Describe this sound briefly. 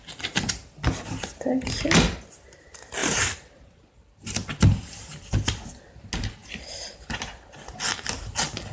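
Close handling of cardstock and a roll of tape on a table: scattered taps, rustles and light thumps.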